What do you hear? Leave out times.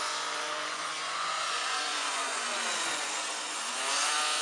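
Radio-controlled model Cessna 182 flying overhead, its motor and propeller making a steady buzzing whine.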